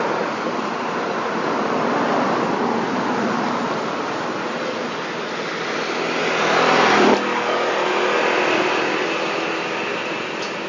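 Steady background vehicle noise that swells and then cuts off abruptly about 7.1 s in, replaced by a quieter, steadier engine hum, with a thin high-pitched whine throughout.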